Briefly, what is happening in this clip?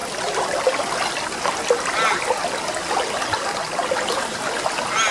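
Shallow river riffling over rocks: a steady, even babble of water.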